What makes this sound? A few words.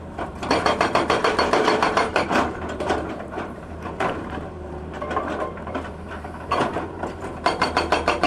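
hydraulic breaker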